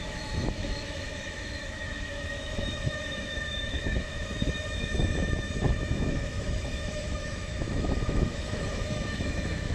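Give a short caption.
A ČD Cargo freight train rolling past at close range, its wheels rumbling and clattering over the track, with a steady high squeal from the wheels throughout.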